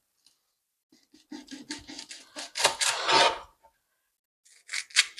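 Knife slicing okra pods on a cutting board: a run of short scraping cuts lasting about two seconds, then two quick taps near the end.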